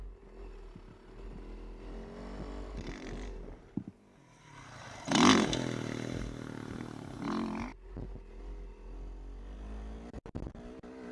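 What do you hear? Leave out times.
Yamaha YZ250 two-stroke single-cylinder dirt bike engine running under way, its pitch rising and falling as the throttle is worked.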